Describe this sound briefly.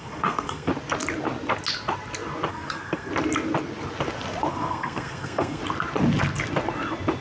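Close-up mouth sounds of a person chewing: irregular wet clicks and smacks with a few small crunches.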